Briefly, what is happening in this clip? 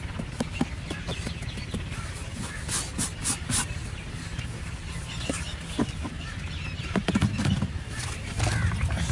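Hands scraping and patting loose, dry soil around a plastic bucket, with scattered sharp taps and small knocks.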